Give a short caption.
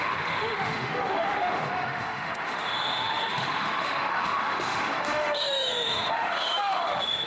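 Busy indoor volleyball hall: many voices chattering and calling across the courts, short high sneaker squeaks on the sport-court floor, and volleyballs being hit and bouncing, all echoing in the large hall.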